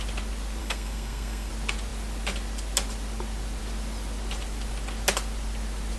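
Computer keyboard keys being typed slowly and unevenly, a dozen or so separate clicks. The loudest key press comes a little over four and a half seconds in. A steady low electrical hum runs underneath.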